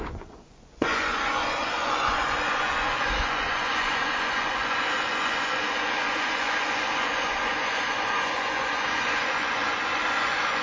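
MAPP gas blowtorch flame burning with a steady hiss, starting abruptly about half a second in and cut off abruptly shortly before the end.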